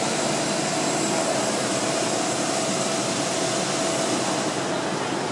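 Steady jet turbine noise from aircraft on the airport apron: an even hiss with a faint constant whine, unchanging throughout.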